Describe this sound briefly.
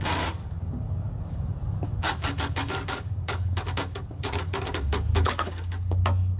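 Wooden knocks, clicks and a brief scrape from a homemade bungee-powered wooden catapult as its arm and tray are handled and pulled back.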